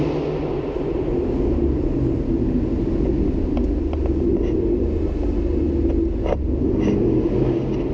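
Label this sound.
car exhaust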